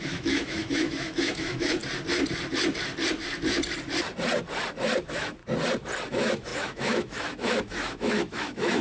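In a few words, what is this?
hand saw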